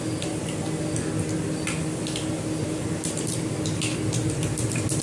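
Mustard and cumin seeds popping and sputtering in hot oil and ghee in a steel kadai: the tempering is under way. Scattered sharp pops come more often from about three seconds in.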